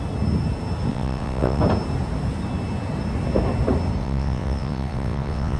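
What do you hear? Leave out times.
Airbus A321neo jet airliner passing low overhead, its engines giving a loud, steady rumbling roar with a thin high whine running through it.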